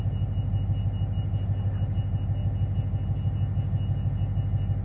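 Interior of a 3000-class diesel railcar standing at a platform: a steady low diesel engine hum, with a thin high-pitched tone pulsing rapidly that stops shortly before the end.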